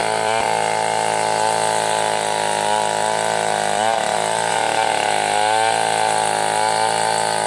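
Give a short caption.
Stihl two-stroke chainsaw running at high revs as it cuts into a large bayur log.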